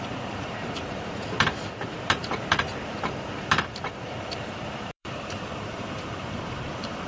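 Chopsticks clicking and tapping against a pan and grill plate, a cluster of sharp taps between about one and three and a half seconds in, over a steady rushing background noise. The sound cuts out for an instant about four and a half seconds in.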